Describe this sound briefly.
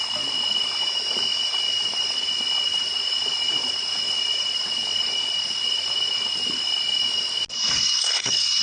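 Rainforest insect chorus: a steady, high-pitched drone of two even tones that holds without a break.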